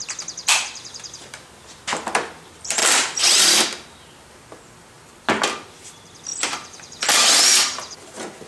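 Cordless drill with a socket running in bursts to spin off the 10 mm nuts holding the plastic upper engine cover. There are several short spurts and two longer runs of about a second each.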